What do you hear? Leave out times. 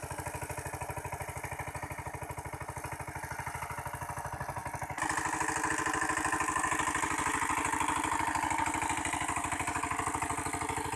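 Power tiller's single-cylinder diesel engine running steadily under load as its rotary tiller churns the soil.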